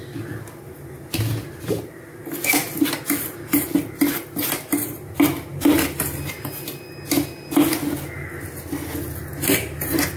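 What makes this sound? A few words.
mixer grinder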